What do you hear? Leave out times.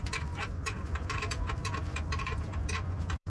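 Ratchet wrench clicking in quick, irregular runs as it is worked back and forth on a nut or bolt at the motorcycle's front axle and fork, over a faint steady hum.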